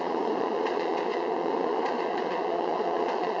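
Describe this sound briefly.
New York City subway express train of R160A and R160B cars running through a station at speed without stopping, its wheels on the rails making a steady, loud rumble.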